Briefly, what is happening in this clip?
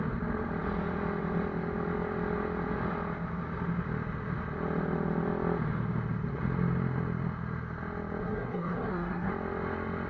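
Dirt bike engine running, its pitch rising and falling as the throttle opens and closes.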